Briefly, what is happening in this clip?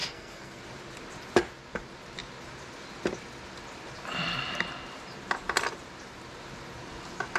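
Scattered metal clinks and knocks from handling a hinged jig-head casting mould and its hooks beside a lead-melting pot.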